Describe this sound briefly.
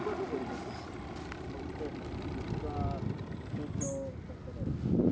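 A paramotor's backpack engine and propeller running overhead with a steady buzzing note.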